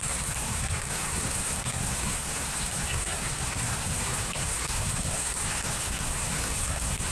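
Light rain falling on open water, a soft even hiss with scattered small drop ticks over a steady low rumble.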